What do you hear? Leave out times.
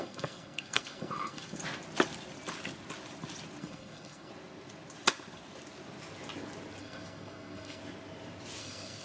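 Gloved hands and a fork handling seasoned meat in a stainless steel bowl, with quick clicks and knocks of metal and meat against the bowl.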